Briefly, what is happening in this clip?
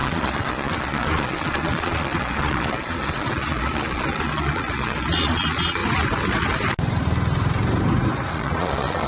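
Wind rushing over the microphone of a Yamaha MT-15 motorcycle ridden at about 107 km/h, with the bike's 155cc four-stroke engine and road noise underneath.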